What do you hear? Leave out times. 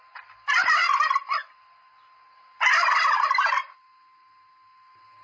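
Domestic turkeys gobbling.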